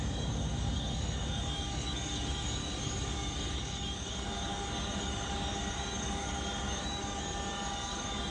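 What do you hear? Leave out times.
Military helicopter in flight, heard from inside the cabin: a steady turbine whine of several high tones over the low drone of the rotors.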